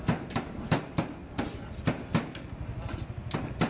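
Metal spatula striking and scraping a steel griddle as shredded chicken and egg are chopped and tossed: rapid, irregular metallic clacks, about three a second, over a steady low rumble.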